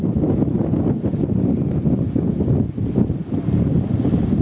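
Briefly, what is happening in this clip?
Wind buffeting an outdoor microphone.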